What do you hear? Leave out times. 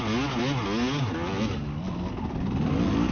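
Off-road dirt bike engine ridden hard on a rough trail, the revs rising and falling constantly as the throttle is worked.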